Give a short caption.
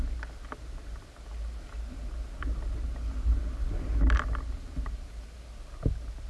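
Underwater sound picked up by a submerged camera: a steady low water rumble.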